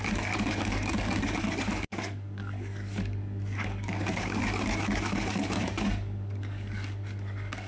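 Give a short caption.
Wire whisk beating milk powder and water in a plastic bowl.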